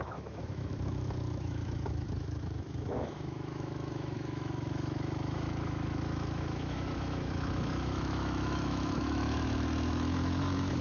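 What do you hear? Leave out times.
Honda 250 ATV engine running as the quad rides along a muddy dirt trail, its note rising and falling a little with the throttle.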